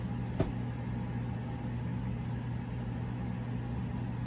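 Steady low background hum, like a distant engine or a running fan, with one sharp click about half a second in.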